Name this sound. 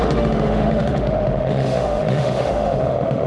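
chainsaw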